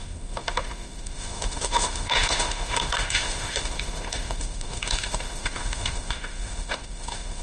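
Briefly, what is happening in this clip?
Red deer feeding at a hay bale and wooden feeder in snow.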